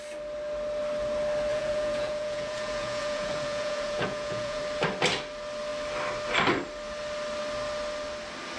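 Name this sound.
arc welder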